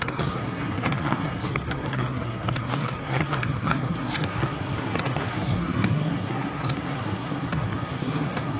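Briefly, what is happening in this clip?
Bicycle ride along a town road.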